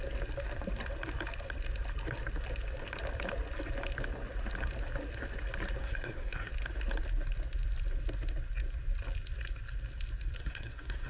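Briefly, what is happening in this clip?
Underwater sound at a coral reef picked up by a GoPro below the surface: a steady low rumble of moving water with a constant scatter of tiny crackling clicks.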